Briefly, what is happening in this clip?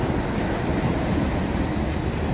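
Diesel-hauled test train, a Colas Rail Freight locomotive leading an overhead line inspection coach, passing slowly through the platform.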